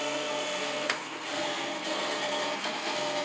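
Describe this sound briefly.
Tow truck's winch drive whining in a steady tone as it pulls on the cable.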